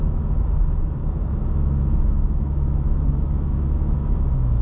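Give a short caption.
Toyota Fortuner's 2.7-litre naturally aspirated four-cylinder petrol engine and tyre rumble while driving.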